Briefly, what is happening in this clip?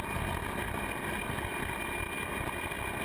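Kubota tractor engine running steadily while driving a rotary cutter (bush hog) through its PTO shaft, mowing pasture grass: a continuous engine-and-cutter drone.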